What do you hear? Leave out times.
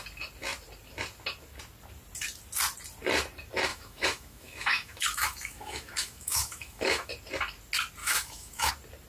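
Close-miked eating: crisp crunching bites and chewing, including raw cucumber, with many short wet mouth clicks and snaps.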